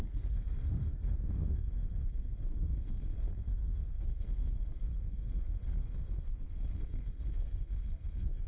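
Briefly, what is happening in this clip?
Steady low rumble of a vehicle riding along a road, with wind buffeting the microphone.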